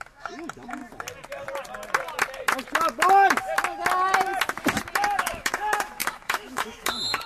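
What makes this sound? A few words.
crowd and whistle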